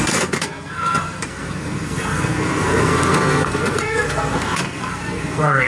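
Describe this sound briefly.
Steady low hum of fairground ride machinery, with background voices and a few sharp clicks.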